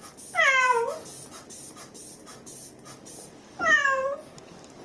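A cat meows twice, about three seconds apart. Each is a loud, drawn-out cry that falls in pitch, given while it is held wrapped in a towel for treatment.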